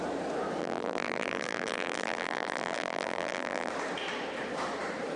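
Voices of stage actors in a hall, several people speaking at once. A higher, brighter sound joins from about a second in for about three seconds.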